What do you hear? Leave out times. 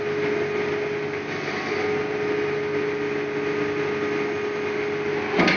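Liebherr LB 36 pile-drilling rig running steadily with a held hum while its auger is drawn up out of the pile casing.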